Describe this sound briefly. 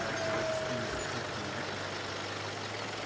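A vehicle driving along an unpaved dirt road: steady road noise with a low engine hum.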